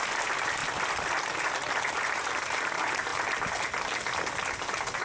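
Audience applauding, a steady patter of many hands clapping that drops off at the very end.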